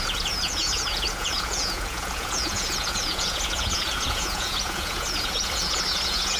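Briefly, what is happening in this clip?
Steadily running stream water with songbirds singing over it in fast trills of rapidly repeated high notes.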